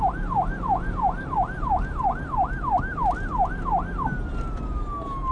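Siren sweeping rapidly up and down, about three times a second, over a low rumble; about three and a half seconds in it changes to a single tone sliding slowly downward.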